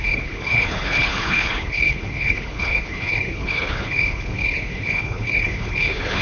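Cricket chirping in a steady, even rhythm, about two and a half chirps a second, stopping shortly before the end.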